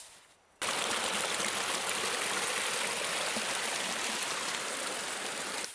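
Snowmelt stream rushing and splashing over rocks beneath a snowbank, coming in suddenly about half a second in as a loud steady rush and cutting off near the end.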